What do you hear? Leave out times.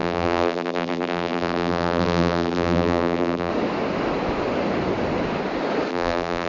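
Small surf breaking and washing up on a beach, with wind buffeting the microphone.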